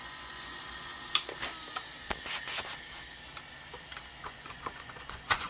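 Irregular clicks and light knocks of hands handling computer hardware, the loudest about a second in and near the end, over a faint steady electrical whine.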